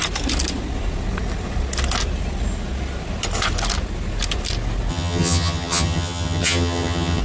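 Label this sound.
miniature toys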